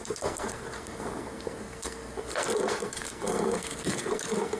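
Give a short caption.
Scattered light clicks, taps and rustles of small tools and metal grommets being handled for tape-wire connections, over a faint steady hum.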